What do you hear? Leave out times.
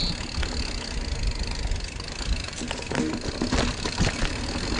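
Mountain bike rolling down a rough dirt trail: steady rumble of the tyres over the ground.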